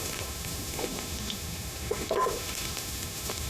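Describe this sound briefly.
Sliced red onions frying in hot cooking oil in a large metal pot, sizzling steadily, while a long wooden paddle stirs them.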